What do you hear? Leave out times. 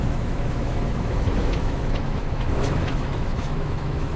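Semi-trailer truck's diesel engine running under way, with road and wind noise.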